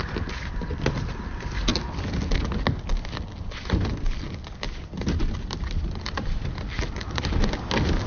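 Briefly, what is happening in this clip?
The edge of a round boat's hull rolling over a gritty gravel path, a continuous crunching crackle of stones under the rim.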